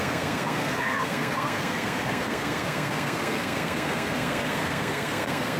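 Steady rush of a stream's flowing and falling water. A few faint short chirps sound about half a second in.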